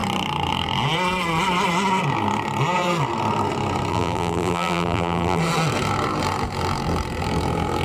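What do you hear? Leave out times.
Zenoah two-stroke gas engine of a radio-controlled speedboat running on the water, its pitch rising and falling again and again as the throttle is opened and backed off through passes and turns.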